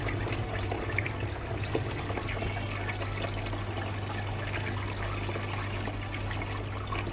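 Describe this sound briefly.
Water trickling and splashing down a homemade three-tier bottle fountain fed by a small 12 V pump.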